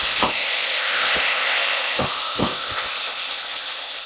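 Beans ladled into hot lard in a pot, sizzling loudly as they hit the fat, swelling about a second in and then slowly dying down, with a few clinks of the metal spoon against the pot.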